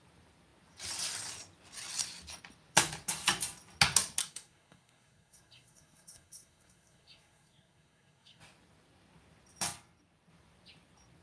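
Feather cat-teaser toy swished through the air and flicked against a wood-framed glass sliding door: two soft swishes, then a quick run of light taps and clatter about two and a half to three and a half seconds in, and one more sharp tap near the end.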